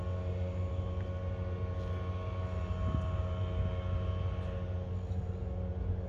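A steady mechanical drone: a constant low rumble with several held tones over it, without change.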